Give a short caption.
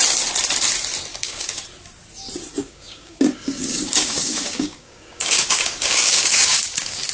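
Plastic grocery packaging crinkling and rustling in irregular bursts with short pauses, as wrapped packets are handled and set down.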